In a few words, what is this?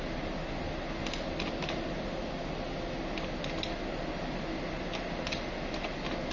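calculator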